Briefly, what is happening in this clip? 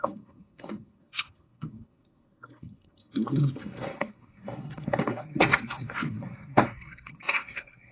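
Squid hand line hauled in hand over hand over a small boat's side.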